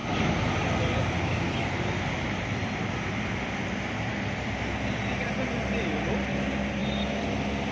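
Steady city road traffic: a dense mix of engine and tyre noise, with a bus passing close by at the start.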